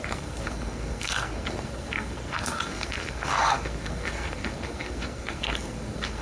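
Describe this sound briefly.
A person biting into and chewing a McDonald's sandwich: faint crunches and small mouth clicks.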